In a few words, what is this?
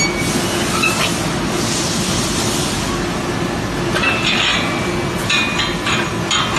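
metal clink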